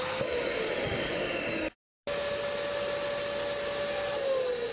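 Electric twin-nozzle balloon inflator's blower motor running loud, its hum sliding lower as the balloons on the nozzles fill. It cuts off abruptly about one and a half seconds in, starts again steady, and slides lower again near the end.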